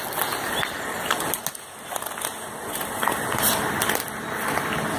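Dry twigs and forest-floor litter crackling and snapping: an uneven scatter of quiet, sharp clicks.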